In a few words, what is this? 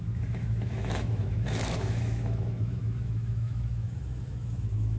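car engine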